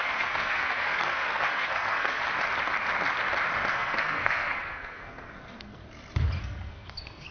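Audience applauding in a large hall for about five seconds, then dying away. In the quieter stretch after it come a few light clicks of a table tennis ball and two sudden low thumps, one about six seconds in and one near the end.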